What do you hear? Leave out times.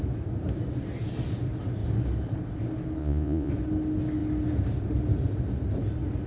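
Siemens Nexas electric multiple-unit train running: a steady low rumble with occasional clicks from the wheels on the track.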